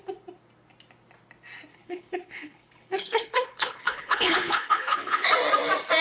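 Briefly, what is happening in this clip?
People laughing.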